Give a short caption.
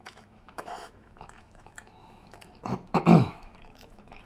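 Close-miked mouth sounds of a man eating rotisserie chicken and spaghetti.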